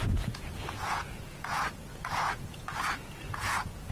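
Cat's fur rubbing close against the microphone: a run of soft swishes, roughly one or two a second, with small sharp clicks among them.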